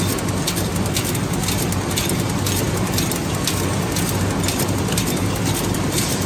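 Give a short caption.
Automatic disposable-spoon feeding and packaging machine running: a steady mechanical hum with rapid, continuous clicking and rattling as it feeds plastic spoons onto its conveyor.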